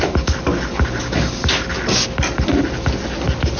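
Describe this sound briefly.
Stylus tip tapping and sliding on a tablet's glass screen during handwriting: a faint run of quick, irregular clicks with a few brief scratchy strokes.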